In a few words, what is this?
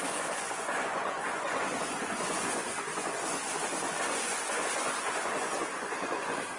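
passenger train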